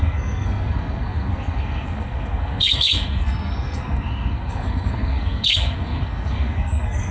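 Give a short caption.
Pet budgerigars giving short, sharp chirps: five spread-out calls, two of them in quick succession. Faint high twittering and a steady low rumble run underneath.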